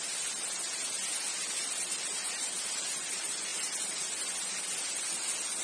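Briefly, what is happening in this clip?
Floodwater rushing through a street as a fast, churning torrent, a loud steady rush of water.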